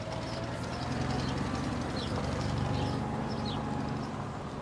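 A low, steady rumble that swells a second or so in and eases off toward the end, with small birds chirping now and then.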